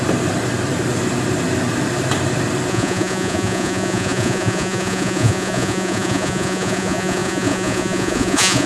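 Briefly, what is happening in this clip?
Steady low hum of a running fan.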